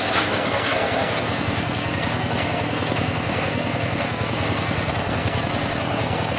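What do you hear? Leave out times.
Small engine of a concrete mixer buggy running steadily at a constant speed as it turns the mixing drum.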